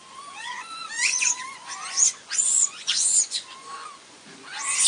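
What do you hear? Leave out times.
Long-tailed macaques squealing and screeching.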